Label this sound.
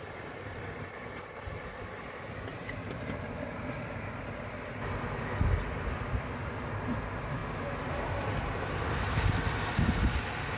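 outdoor ambience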